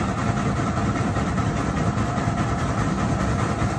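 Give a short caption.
A loud, steady rushing noise from the moving steam train.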